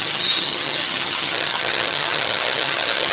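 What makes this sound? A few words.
stream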